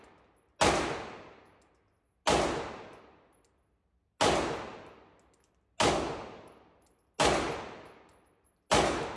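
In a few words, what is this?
pistol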